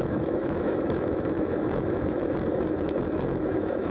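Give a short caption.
Steady rushing wind and road noise from a camera moving with a road bike at riding speed, with a few faint ticks scattered through it.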